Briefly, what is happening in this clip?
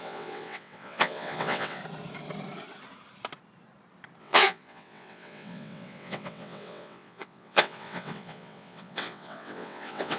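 Small skateboard's wheels rolling on the concrete of a skatepark pool, the rumble swelling and fading with speed, with sharp clacks of the board now and then.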